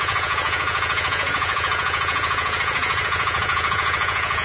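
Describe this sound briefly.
Agrimart 9 HP single-cylinder diesel engine of a power tiller running steadily.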